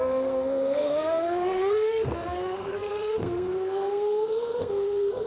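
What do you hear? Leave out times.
Red Bull Formula 1 car's engine accelerating hard through the gears, its high pitch climbing and cutting briefly at each of several quick upshifts.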